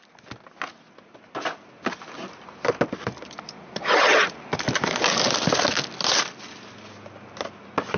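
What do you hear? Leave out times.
Hands opening a box of 2012 Panini Certified football cards and its foil packs: irregular crinkling, rustling and handling clicks.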